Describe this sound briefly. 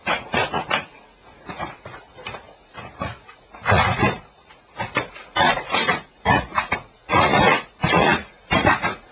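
A plastic cassette recorder being stomped and crushed under motocross boots: irregular cracks, crunches and creaks of breaking plastic and parts.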